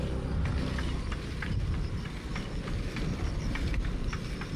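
Wind and rolling noise on an action camera riding along on a bicycle: a steady low rumble with scattered light clicks and ticks from the bike over the paved lane.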